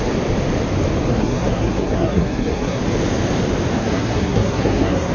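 Ocean surf washing and churning against the foot of a concrete sea ledge, a steady rush of water, with wind blowing over the microphone.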